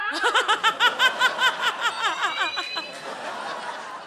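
A person laughing loudly and high-pitched in quick, even 'ha-ha-ha' pulses, about five a second. The laugh fades after about three seconds into a softer murmur of laughter.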